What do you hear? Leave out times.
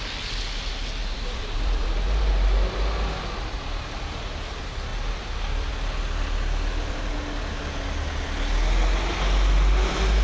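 Traffic on a wet city street.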